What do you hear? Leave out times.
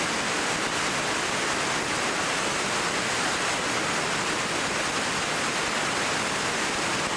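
Choshi Otaki, a broad waterfall, pouring into its plunge pool: a loud, steady rush of falling water that stays even throughout, without a break.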